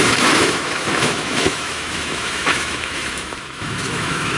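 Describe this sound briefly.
Coleman Visor Dome 270 tent fabric rustling and crinkling as it is pulled from its carry bag and spread out by hand, with a few louder swishes.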